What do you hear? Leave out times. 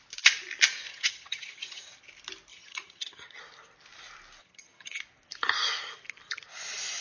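Close-up crunching and chewing of pani puri: the crisp, hollow fried puri shells, filled with spiced water, cracking between the teeth as they are eaten one after another.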